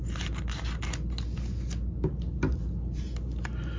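Scissors cutting open a trading-card pack: a run of quiet, irregular snipping clicks as the blades work across the top of the wrapper.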